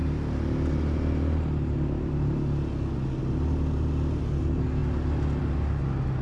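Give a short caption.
ATV engine running steadily while ridden along the trail, its note stepping slightly up and down now and then.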